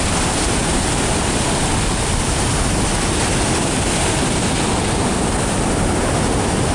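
Ocean surf breaking and washing in, a steady rushing roar of the sea.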